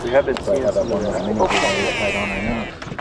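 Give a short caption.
A baitcasting reel being cast.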